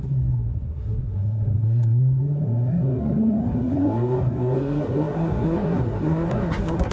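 Car engine heard from inside the cabin, revving up as the car accelerates: the note climbs in pitch from about a second in, then holds steady, with a few short clicks near the end.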